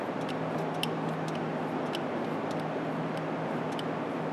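Light, irregular clicks from the knob of an R-134a low-side quick coupler being turned to open its valve and let refrigerant pressure into the gauge. They sit over a steady low hum and hiss.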